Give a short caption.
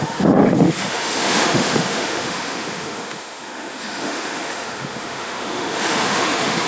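Shallow surf washing up and draining back, swelling and fading in slow surges, with wind buffeting the microphone.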